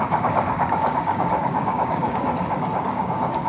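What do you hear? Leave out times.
O gauge model train running on the layout: a steady mechanical hum with a held tone.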